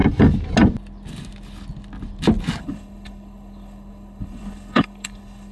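Sharp clacks and knocks of kitchen knives being handled: a quick cluster at the start, another about two seconds in, and a single loud knock near the end.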